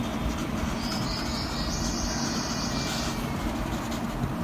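Marker pen writing on a whiteboard: a faint, high squeak that starts about a second in, rises in steps and lasts about two seconds.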